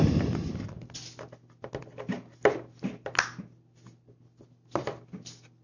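A small plastic slime container and its lid pieces being handled: a brief rubbing rumble at the start, then scattered clicks and light knocks of plastic against plastic and the wooden tabletop as the red perforated insert is fitted.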